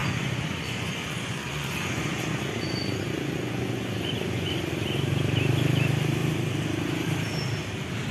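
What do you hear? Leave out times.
Steady road traffic of cars and motorbikes passing close by, engine pitches sliding up and down as vehicles go past.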